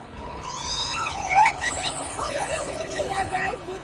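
Several people talking over the chatter of a surrounding crowd; the voices are fairly high-pitched.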